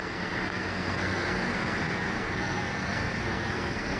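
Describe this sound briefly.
Kawasaki C151 metro train standing at the platform, its onboard equipment giving a steady hum with a few faint held tones.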